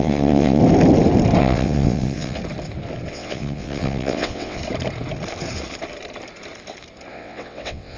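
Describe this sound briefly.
Corratec mountain bike riding down a dirt forest singletrack.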